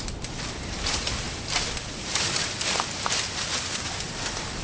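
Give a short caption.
Leafy shrub branches rustling and scraping as they are worked through and cut with long-handled loppers, in irregular bursts.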